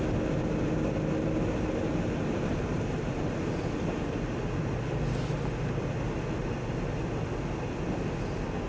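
Steady road and engine noise heard from inside a moving vehicle.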